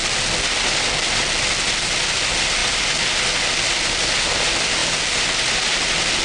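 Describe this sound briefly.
Heavy downpour on a moving vehicle, heard from inside: a steady hiss of rain on the roof and glass with a low road rumble underneath.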